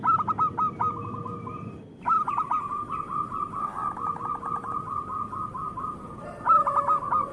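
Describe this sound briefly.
Zebra dove (local perkutut) cooing.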